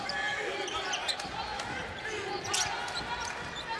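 Arena game sound during a basketball game: a basketball being dribbled on the hardwood court, with a few sharp knocks, over a steady crowd murmur.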